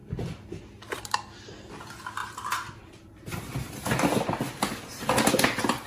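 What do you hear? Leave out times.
Kitchen clatter on a tiled counter: a few separate knocks of utensils and containers.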